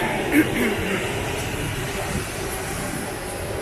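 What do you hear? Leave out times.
City-centre street ambience.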